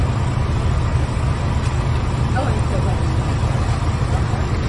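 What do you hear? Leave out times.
Steady low outdoor rumble picked up by a phone microphone, with faint voices now and then.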